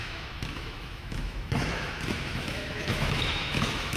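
A basketball bouncing on a wooden gym floor as it is dribbled: a string of irregularly spaced bounces, the loudest a little before the middle.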